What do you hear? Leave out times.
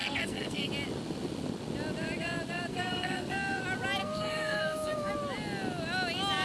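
Engine and pusher propeller of a weight-shift microlight trike running steadily in cruise flight, loud and constant.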